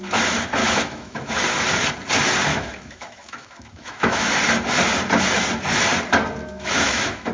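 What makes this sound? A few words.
chimney brush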